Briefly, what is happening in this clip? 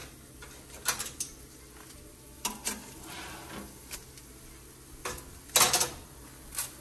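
Metal clanks and knocks of an oven rack being pulled out and a foil-lined sheet pan being lifted out and set down on an electric stovetop, about seven sharp knocks in all.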